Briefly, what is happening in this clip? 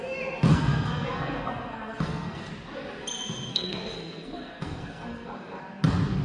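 Volleyball being played in a large, echoing gym.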